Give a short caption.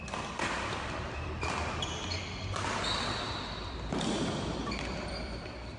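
Badminton doubles rally.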